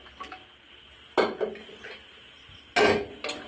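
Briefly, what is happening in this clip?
A steel spoon stirring peas into curry in a metal kadai: small clinks and scrapes over a faint steady hiss.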